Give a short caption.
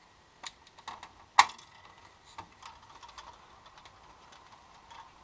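Plastic back cover of a GM instrument cluster being pressed on, its tabs snapping into place with a series of sharp plastic clicks at irregular intervals, along with light handling of the plastic housing.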